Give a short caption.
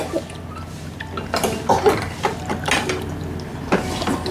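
Spoons clinking and scraping against porridge bowls during a meal: a scattering of separate short clicks and knocks.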